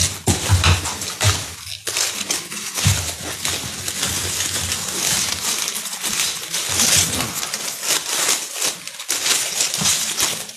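Fresh ivy stems and leaves rustling and crinkling as they are bent and woven into a wreath ring: faint, with many small crackles.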